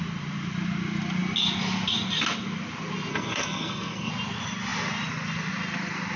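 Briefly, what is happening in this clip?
Brother DCP-L2520D laser printer initialising after a toner-counter reset, its display reading 'Please Wait'.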